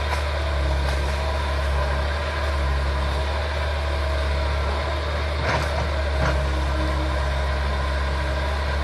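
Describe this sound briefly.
Crawler excavator's diesel engine running steadily under load while it clears brush and trees, with a few short sharp knocks and cracks from the work.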